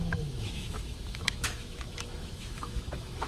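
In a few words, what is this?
electric motor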